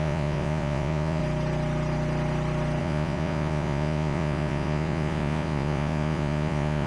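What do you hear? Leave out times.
Huayee SHY360 mini skid steer's engine running steadily while its hydraulic loader arms raise a bucket of about 400 pounds of rock bags.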